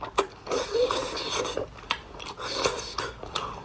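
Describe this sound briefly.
Close-up chewing and wet mouth sounds of someone eating whole cooked octopus: many small clicks and smacks, with a few louder, longer wet spells.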